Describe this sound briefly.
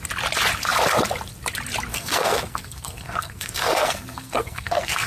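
Shallow water being splashed and sloshed.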